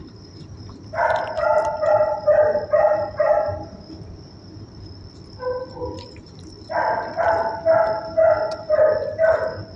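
A dog giving two runs of about six short, high-pitched yips each, the first starting about a second in and the second about six and a half seconds in, with a single brief yip between them. A faint steady high-pitched tone runs behind.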